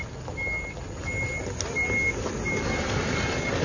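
Heavy truck's reversing alarm beeping at one steady high pitch, about one and a half beeps a second, over the low rumble of the truck backing slowly across loose gravel. The truck is being run over the freshly spread gravel so that its weight packs it down.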